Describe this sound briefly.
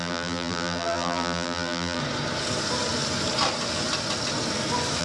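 Crankshaft grinding machine running, its grinding wheel working a crankpin (connecting-rod journal) under coolant.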